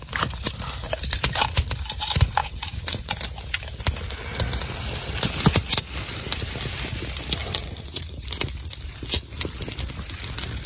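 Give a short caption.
Wood fire crackling in a folding titanium box stove: irregular sharp pops and ticks, some much louder than others.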